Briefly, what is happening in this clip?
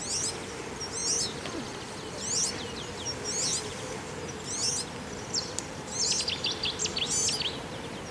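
European serin calling.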